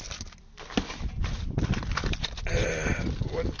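Cardboard spark plug boxes and packaging being rummaged through in a car's boot: scattered rustles and light knocks over a steady low rumble.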